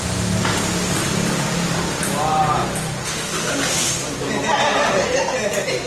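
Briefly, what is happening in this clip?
Table tennis rally: the ball clicking sharply off the rackets and the table in quick back-and-forth strokes, repeated through several points. Voices talk in the background, over a steady low hum.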